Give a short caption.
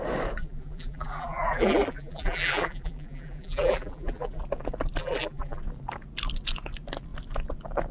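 Close-miked eating.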